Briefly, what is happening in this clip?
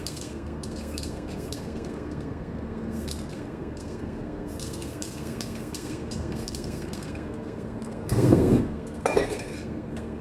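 Aerosol spray paint can hissing in a series of short bursts over the canvas.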